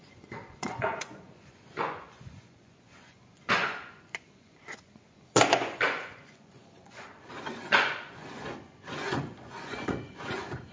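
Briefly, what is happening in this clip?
Makter electric circular saw running and cutting wood.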